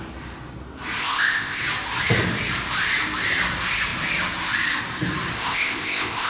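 Blackboard eraser wiping chalk off a chalkboard in repeated back-and-forth scrubbing strokes, about two or three a second, starting about a second in. A soft knock comes about two seconds in and another about five seconds in.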